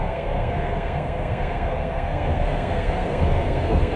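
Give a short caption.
A long-distance passenger train running, heard from inside the carriage: a steady rumble of wheels on rails.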